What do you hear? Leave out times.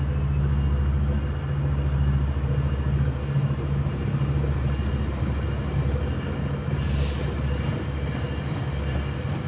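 Metrolink commuter train going by.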